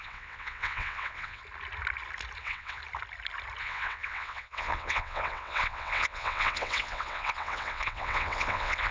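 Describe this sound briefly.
Whitewater rushing and splashing over a surfboard as it rides a breaking wave, heard from a camera on the board's nose, with a steady low rumble of water and wind on the microphone.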